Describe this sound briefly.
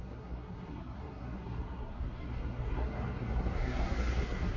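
City street traffic: a steady low rumble of road vehicles.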